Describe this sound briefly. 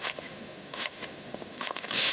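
Close handling noises.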